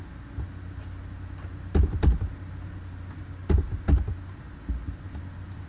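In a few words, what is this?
keyboard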